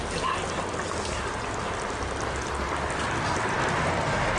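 Braising liquid simmering in a cast-iron Dutch oven, a steady bubbling that grows a little louder in the second half, as beef rouladen are turned in the sauce with tongs.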